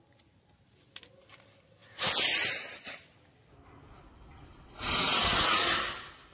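Diwali firework rocket's fuse crackling faintly, then the rocket firing off with a sudden loud whoosh about two seconds in that hisses away within about a second. A second hissing rush follows a few seconds later and cuts off sharply.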